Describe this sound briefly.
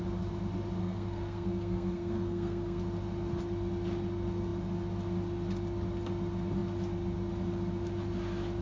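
Sawdust extractor running with a steady hum as its flexible suction hose is worked over a saw bench, with scattered light ticks of sawdust and chips being drawn into the hose.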